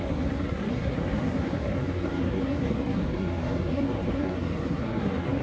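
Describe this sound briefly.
Marine diesel engines running steadily: a low, even hum with several steady tones and a faint high whine over it, and a few light knocks.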